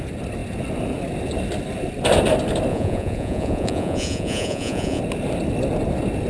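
Steady low rumble and wash of a boat at sea on choppy water, with a short louder rush about two seconds in.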